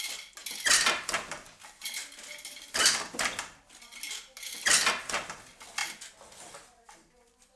Campo Bemfeito, Portugal - As Capuchinhas, tear
Tear das Capuchinas em Campo Bemfeito, Castro dAire, Portugal. Mapa Sonoro do Rio Douro. Working loom in Castro dAire, Portugal. Douro River Sound Map.
20 July 2011